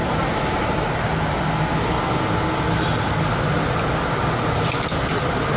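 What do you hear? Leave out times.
Steady background noise of a large shop, with a low hum.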